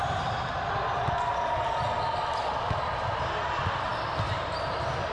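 Indoor gym during a volleyball game: balls thudding on the court, a few sharp hits, and distant voices, all echoing in the hall.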